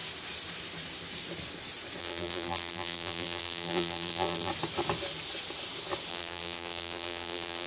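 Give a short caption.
A sanding sponge is rubbed by hand over the surface of a resin painting, scuffing the resin ahead of a flood coat.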